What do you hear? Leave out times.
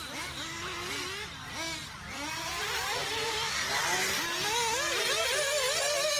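Several 1/8-scale nitro RC buggies running around a dirt track, their small engines revving up and down in overlapping high-pitched whines.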